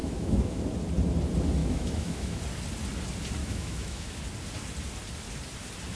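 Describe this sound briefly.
Thunderstorm ambience.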